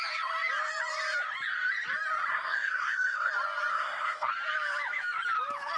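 A child screaming in long, high, wavering wails that go on without a break.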